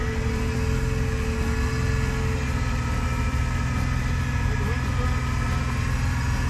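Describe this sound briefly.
Jeep Wrangler engine idling steadily while its winch slowly pulls it forward through mud, with a faint whine above the engine note.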